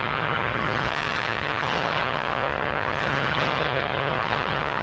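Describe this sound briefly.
Ice hockey play: skate blades scraping on the ice under a steady rink noise, with several sharp knocks of sticks and puck and thuds against the boards.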